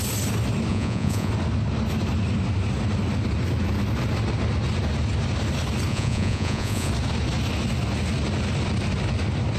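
Freight train boxcars rolling past close by: a loud, steady rumble of steel wheels on the rails.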